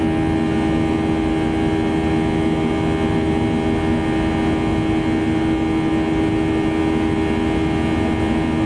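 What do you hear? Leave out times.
Boeing 737-800's CFM56-7B turbofan engines heard from inside the cabin in flight: a steady buzzing drone made of many steady tones over a rushing noise.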